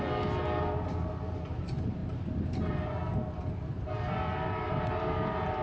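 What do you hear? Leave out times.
Train running past with its locomotive's multi-chime air horn sounding two long blasts.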